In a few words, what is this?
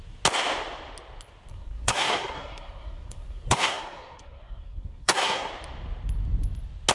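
pistol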